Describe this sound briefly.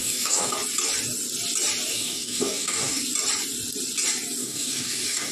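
Onion-tomato masala sizzling in a black kadai as a metal spatula stirs it, with scrapes of the spatula against the pan.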